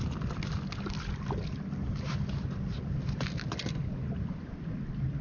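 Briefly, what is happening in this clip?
Steady low rumble of wind on the microphone at a lake shore, broken by several short splashes and knocks.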